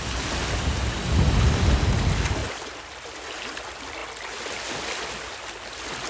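Sea water and waves with a heavy low rumble, which drops suddenly about two seconds in to softer, steady surf washing on a shore.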